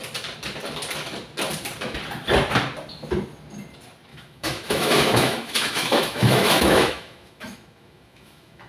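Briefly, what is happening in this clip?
Food packaging rustling and things being handled and set down at an open refrigerator.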